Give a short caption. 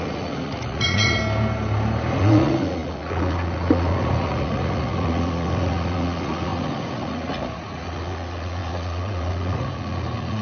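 JCB 3DX backhoe loader's diesel engine running under working load, its note swelling and easing as the machine lifts its loader bucket and drives across the yard.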